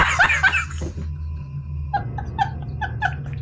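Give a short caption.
A man laughing hard.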